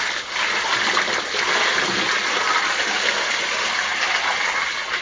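Water poured from a plastic bucket onto a load of stones in a metal wheelbarrow, gushing and splashing steadily as the stones are rinsed clean of dirt.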